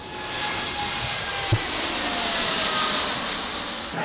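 Jet airliner's turbofan engines at takeoff power as a Boeing 787 lifts off, a steady rushing noise with a faint falling whine. A single sharp low thump comes a little under two seconds in.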